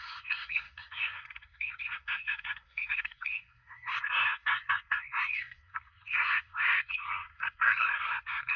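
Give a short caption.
A flock of ducks calling, with many short overlapping calls going on without a break.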